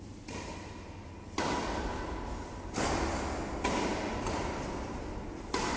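Badminton rackets striking a shuttlecock in a rally: five sharp hits, one to two seconds apart, each ringing on in the echo of a large, bare hall.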